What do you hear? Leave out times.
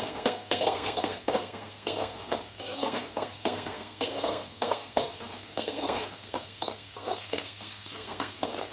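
Sliced onions and green chillies hit hot oil in a metal kadai, setting off a loud sizzle that slowly dies down.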